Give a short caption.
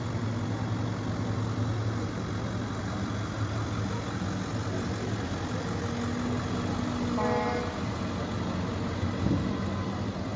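Steady running noise of a motor vehicle.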